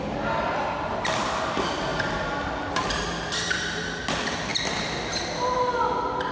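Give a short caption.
Badminton rackets hitting a shuttlecock during a rally.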